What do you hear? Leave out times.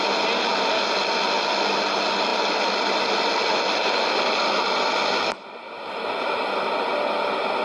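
Sony ICF-2001D shortwave receiver on 11660 kHz giving steady static hiss with no programme audio.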